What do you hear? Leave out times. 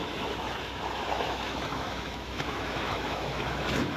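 Truck-mounted concrete boom pump running.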